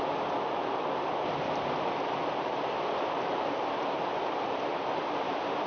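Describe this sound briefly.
Rain falling steadily.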